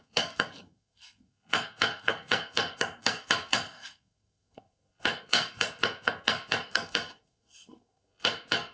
Soundscapes > Indoors
Echter Koch schneidet Champignons in feine Scheiben. A real chef cuts mushrooms into thin slices.
cuts, kitchen, slices, cuisine, mushrooms